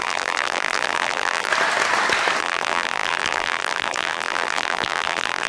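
Audience applauding: many hands clapping together, starting abruptly and holding steady.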